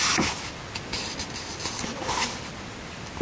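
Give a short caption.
Pages of a paper colouring book being turned one by one.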